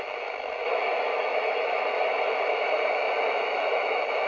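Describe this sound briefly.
Steady loud hiss from a CB radio receiver in FM mode, tuned to 27.765 MHz with no signal coming in and the squelch open between transmissions.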